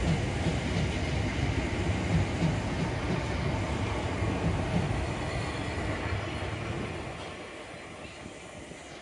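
Train running past on the rails, a steady rumble of wheels on track that fades away over the last few seconds.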